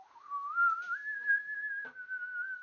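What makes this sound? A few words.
whistling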